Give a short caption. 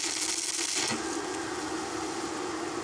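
Stick arc welding with a small inverter arc welder.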